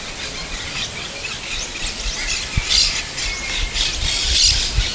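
Wild birds calling outdoors: short, bright chirps and squawks, loudest about three seconds in and again near the end, over a low uneven rumble.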